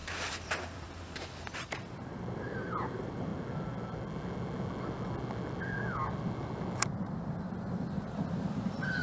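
A bird calling in flight: three short, falling calls about three seconds apart.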